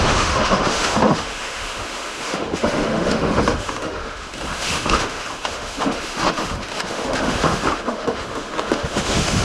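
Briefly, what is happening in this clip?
Mountain bike descending an enduro trail: wind rushing over the microphone along with the rattle of the bike over rough ground.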